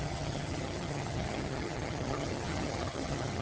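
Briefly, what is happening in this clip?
Ocean surf breaking and washing up the beach in a steady rush, with wind on the microphone.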